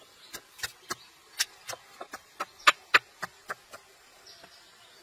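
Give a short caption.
A cooking utensil stirring dry food in a pot.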